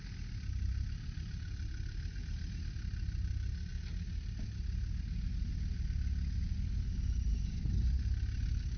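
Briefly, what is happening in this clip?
Land Rover Discovery engine running at low revs as the 4x4 crawls slowly over bare rock.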